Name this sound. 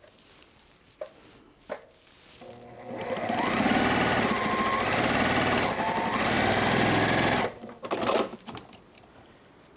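sewing machine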